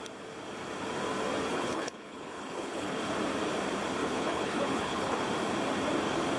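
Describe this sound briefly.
TEM18D diesel shunting locomotive running as it approaches hauling passenger coaches; the steady engine and rail noise grows gradually louder.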